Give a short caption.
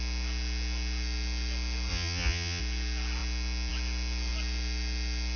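Steady electrical mains hum with a row of higher overtones, holding at one even level.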